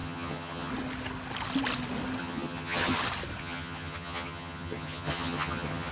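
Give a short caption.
Small lake waves lapping against shoreline rocks, with a few sharp slaps of water.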